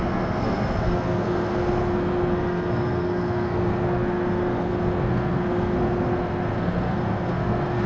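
MTR M-Train electric metro train running through an underground station platform without stopping, heard behind the platform screen doors: a steady rumble of wheels on rail with a steady motor hum running under it.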